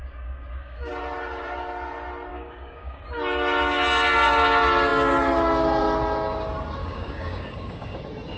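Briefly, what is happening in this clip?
Canadian Pacific freight locomotive's air horn sounding long blasts as the train approaches.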